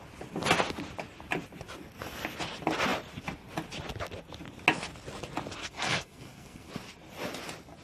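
A screwdriver and a thin metal tool scraping and clicking on a screw as it is tightened, in irregular strokes about a second apart, with the rustle of a fleece sleeve.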